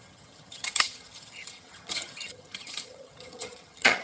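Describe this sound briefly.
Dry brushwood twigs rustling, cracking and snapping as they are broken and packed by hand.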